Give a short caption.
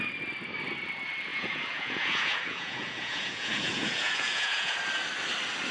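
F-35 fighter jet's F135 turbofan engine running, a high whine that slides slowly down in pitch over a rough, steady rumble.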